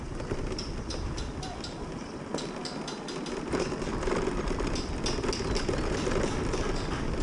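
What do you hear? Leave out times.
Motor scooter on the move over a rough gravel street: a steady low rumble of engine, tyres and wind on the microphone, with frequent small clatters and knocks from the bumps.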